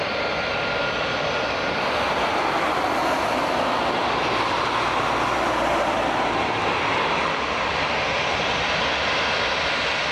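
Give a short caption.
The two CFM56-5B turbofan engines of an Airbus A321 run at taxi power: a steady jet rumble with a faint high whine.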